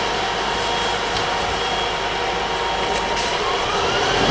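Scania UNVI Urbis 2.5 DD CNG double-decker bus heard from inside on the upper deck: a steady hum and hiss while it stands at the stop. Near the end a rising whine and louder engine note come in as it moves off.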